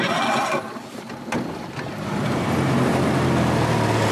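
Small outboard motor on a jon boat being started: a sharp rasping pull right at the start, a click about one and a half seconds in, then the motor running at a low steady hum from about two seconds in.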